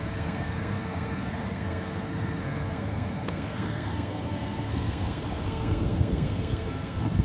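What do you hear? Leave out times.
Steady engine noise.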